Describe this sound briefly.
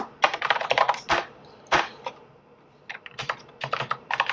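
Typing on a computer keyboard.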